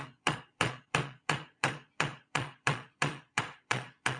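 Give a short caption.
Claw hammer tapping a nail into a small block of wood, nailing a wooden wing onto a model plane's body.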